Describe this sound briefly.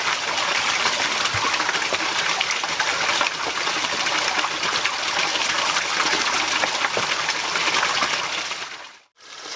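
Shallow forest stream running over boulders: a steady rush of water.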